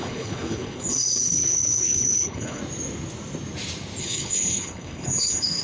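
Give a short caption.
Passenger train running, heard from inside the coach: a steady rumble from the wheels on the track.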